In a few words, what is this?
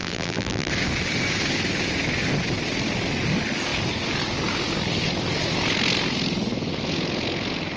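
helicopter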